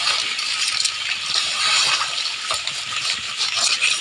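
Dry leaf litter and grass rustling and crackling as hands reach in and grasp a mushroom to pick it, with scattered small crackles and a sharper snap about three and a half seconds in.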